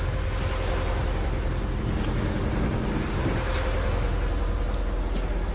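Steady low rumble of wind on the microphone aboard a small boat at sea, with a faint steady hum under it.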